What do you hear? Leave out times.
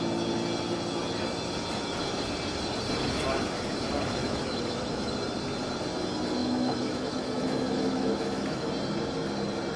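Cabin sound of a Proterra ZX5 battery-electric bus under way: a steady electric drive whine over tyre and road noise.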